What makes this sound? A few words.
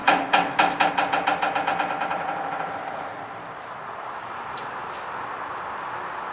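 smoker door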